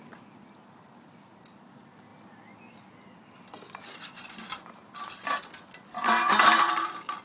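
Clattering, knocking and scraping as Labrador puppies play with a metal food bowl and a cardboard tube on a concrete path. A loud scraping rattle runs about five and a half to seven seconds in.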